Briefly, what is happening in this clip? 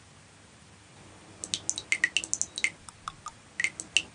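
Olive oil dripping from the lip of a frying pan into a small glass of oil.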